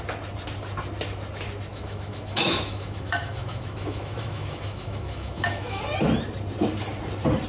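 Hands rubbing and kneading skin on a bare foot during a massage, with about six short, louder rubs, the loudest a little under two and a half seconds in, over a steady low hum.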